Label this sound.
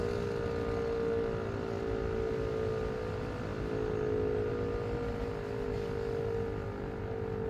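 siren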